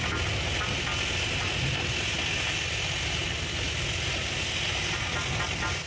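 Oxy-fuel cutting torch hissing steadily as it cuts a hole through a steel plate, over a low steady rumble.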